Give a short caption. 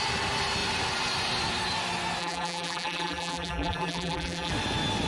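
F-22 Raptor's twin Pratt & Whitney F119 turbofan engines idling on the ground: a steady jet roar with a thin turbine whine over it.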